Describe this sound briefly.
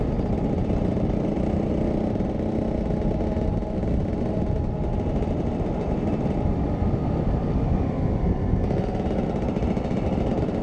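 Dirt bike engine running steadily under way on the road, heard from the rider's seat, its pitch shifting a little with the throttle now and then.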